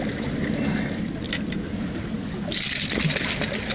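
Handling a freshly landed small barracuda on the rocks: a few faint clicks, then a brief rustling scrape about three seconds in as the hand grabs the fish and lure, over a steady low wash of wind and sea.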